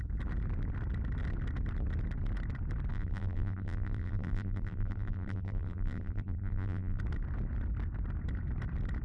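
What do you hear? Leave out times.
Loud, continuous rumble and rattle of a mountain bike riding down a dirt and stony trail, heard from a camera mounted on the bike: tyres on the ground, wind on the microphone and a constant clatter of small knocks over the bumps.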